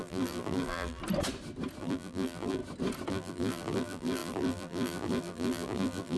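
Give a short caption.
12 HP Witte hit-and-miss engine running.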